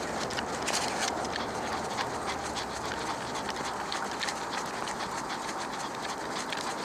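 Dog panting steadily right at the microphone, with a few sharp clicks, the loudest about a second in.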